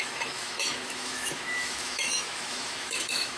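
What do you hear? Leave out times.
Metal cutlery clinking and tapping against a plate while eating: about eight short, sharp clinks at uneven intervals.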